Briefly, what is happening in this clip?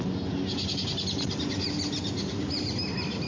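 Birds chirping.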